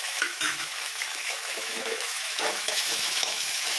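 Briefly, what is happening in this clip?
Fried onions and ground onion-garlic-ginger masala paste sizzling in oil in a kadai. A steel spatula stirs and scrapes them, with scattered clicks against the pan.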